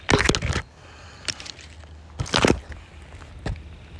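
Handling noise close to the microphone: two short clusters of sharp knocks and scuffs, one just after the start and another about two and a half seconds in.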